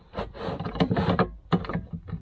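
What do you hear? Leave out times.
Plastic screw cap of a 5-litre Kildwick urine container being unscrewed by hand: groups of short plastic clicks and scrapes, with brief pauses between them.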